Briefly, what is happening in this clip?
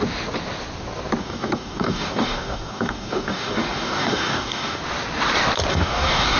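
Scattered light clicks and rustling from someone moving and handling things.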